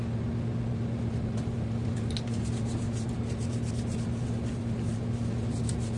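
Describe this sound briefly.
Steady low electrical hum.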